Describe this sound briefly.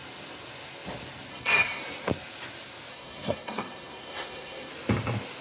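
Meat curry sizzling faintly in a stainless steel pot on a gas stove, with several sharp knocks and clinks against the pot as peeled potatoes are put in.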